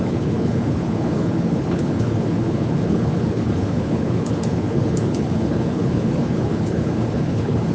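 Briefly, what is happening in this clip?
Steady low background hum, with a handful of faint clicks from monitor buttons being pressed to turn the screen's brightness up.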